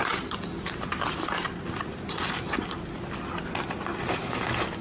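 Small cardboard box being opened by hand, its bottom flaps pried up and folded back: scattered light clicks and taps with a little rustling.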